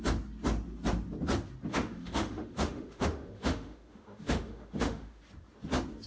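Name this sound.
stick hits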